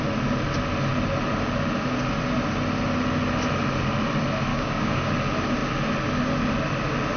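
1982 John Deere 4040 tractor's diesel engine running steadily at a constant speed while the tractor drives.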